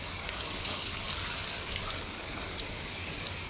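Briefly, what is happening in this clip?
Water spraying steadily from a pistol-grip garden hose nozzle onto a horse's wet belly, splattering off the coat and onto the paving below with an even hiss.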